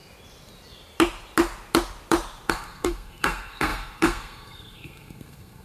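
Wooden mallet striking a chisel held against a log: nine sharp wooden knocks at an even pace of about two and a half a second, starting about a second in and stopping a little after four seconds.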